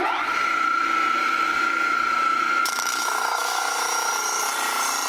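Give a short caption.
Stationary disc sander starts up and runs with a steady high motor whine.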